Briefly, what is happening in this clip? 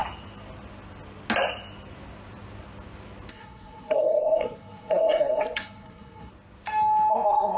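Telephone signalling tones from a SIP intercom test: a few clicks of buttons being pressed, two short beeps.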